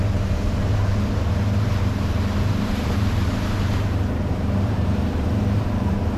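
A tour boat's engine running steadily under way, a low even hum over a steady hiss of wind and water.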